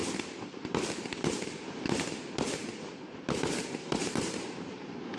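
Aerial firework shells bursting, about ten sharp bangs at uneven intervals over a continuous din, easing off near the end.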